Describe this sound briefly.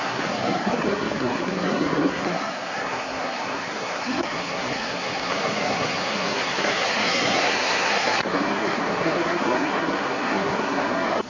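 Sea surf washing and breaking over a rocky shore, a steady rushing noise with some wind on the microphone.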